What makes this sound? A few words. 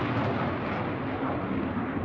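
jet aircraft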